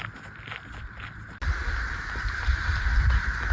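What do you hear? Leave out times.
Outdoor ambience over several cut-together shots.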